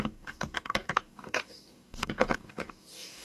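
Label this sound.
pliers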